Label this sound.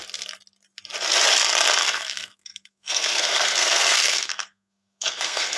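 dried beans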